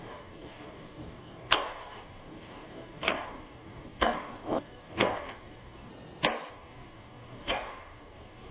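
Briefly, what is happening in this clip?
A chef's knife slicing small tomatoes on a plastic cutting board.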